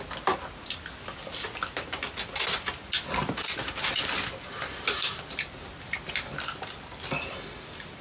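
Close eating sounds: soft chewing and mouth noises with scattered small clicks and crackles, a couple of sharper clicks about two and a half and three and a half seconds in.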